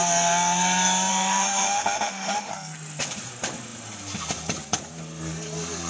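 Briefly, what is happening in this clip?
Small hatchback race car's engine revving hard.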